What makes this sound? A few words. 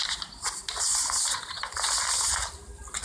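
cloth and paper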